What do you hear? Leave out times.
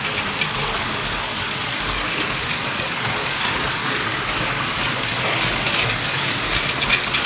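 Model train running round its track, heard from a camera riding on one of its wagons: a steady rumble and whir of wheels on rail and motor, with occasional faint clicks.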